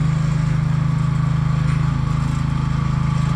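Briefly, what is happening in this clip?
Small petrol engine of a Hulk 1 walk-behind motor cultivator running steadily while plowing, with a steady high tone above the engine hum.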